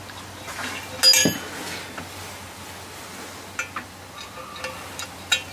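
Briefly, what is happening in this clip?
Small metal engine parts clinking and tapping against a Honda 400/4's bare aluminium crankcase as they are handled and seated by hand.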